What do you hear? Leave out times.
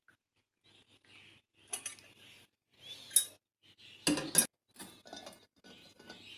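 Stainless steel teapot and thermos handled on a kitchen counter: scattered sharp metallic clinks and clatters after a quiet start.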